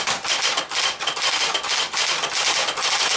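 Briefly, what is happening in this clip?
Sears Medalist Electric 12 electric portable typewriter, a Smith-Corona 5TE mechanism, being typed on: fast runs of sharp typebar strikes.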